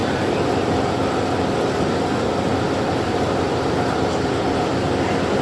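Helium boiling off from an MRI scanner's superconducting magnet and venting through its quench pipe during a quench: a steady rushing hiss.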